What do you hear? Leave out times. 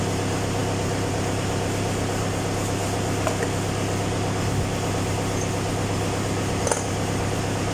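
Steady low mechanical hum of machinery running in the workshop, with a few light metallic clicks and knocks from gloved hands and tools working at the engine's timing gears.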